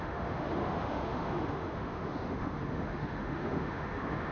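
Steady wind rumble on an action camera's microphone while cycling, mixed with the hiss and hum of traffic on a wet road.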